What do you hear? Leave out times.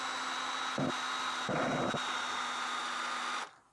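Power drill boring into the lead intercell connector of an opened 12 V lead-acid battery, the step before wiring a jumper around a failed cell.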